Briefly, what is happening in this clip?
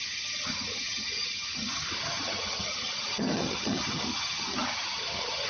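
Steady hiss with a couple of faint steady tones, and soft knocks of parts being handled on a Toyota Land Cruiser V8 engine during dismantling.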